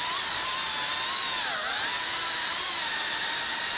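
FPV racing quadcopter's brushless motors whining loudly, the pitch wavering up and down with the throttle over a harsh rush of propeller noise.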